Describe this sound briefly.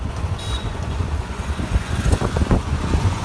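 Wind buffeting the microphone over a motorcycle engine running while riding, a rough, gusty low rumble.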